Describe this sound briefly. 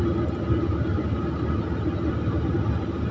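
Hydraulic excavator's diesel engine running steadily, heard from inside the cab while the arm digs.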